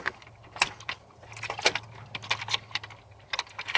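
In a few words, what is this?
test leads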